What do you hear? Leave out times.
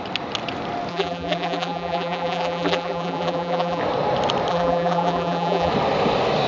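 A city tram passing close on street rails.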